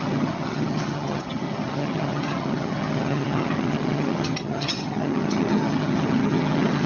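Sesame-coated banana fritters deep-frying in a wide pan of hot oil, a steady crackling sizzle. A few sharp metallic clicks of the steel tongs against the pan come a little past halfway.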